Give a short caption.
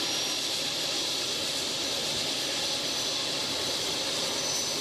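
Airbus H145 air ambulance helicopter's turbine engines running on the ground, a high whine climbing slowly and steadily in pitch as the engines and rotor wind up before take-off.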